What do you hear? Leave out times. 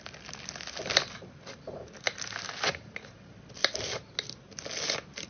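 A knife cutting through blocks of crunchy bead-filled slime, the packed beads crackling and crunching in dense runs of small crackles as the blade presses down, with short pauses between cuts.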